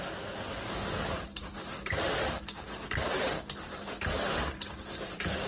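Carpet grooming rake dragged back and forth through carpet pile, a rough rubbing rasp in repeated strokes with short breaks between them.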